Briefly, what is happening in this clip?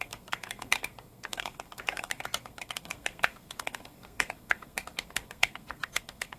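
Slow typing on a GMMK Pro mechanical keyboard fitted with lubed linear switches.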